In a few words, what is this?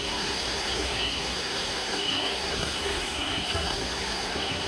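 waterfall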